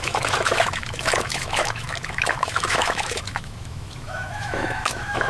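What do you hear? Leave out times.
Hands washing and rubbing raw squid in a plastic basin of foamy water: irregular sloshing and splashing that comes and goes.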